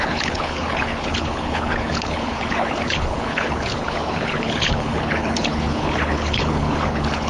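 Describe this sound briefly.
Small waves lapping and splashing against a kayak's hull: many short, irregular splashes over a steady wash of water.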